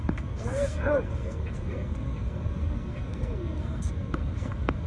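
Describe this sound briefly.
Tennis balls struck by rackets and bouncing on a hard court during a doubles rally, sharp knocks scattered irregularly through. Players' voices call out now and then over a steady low hum.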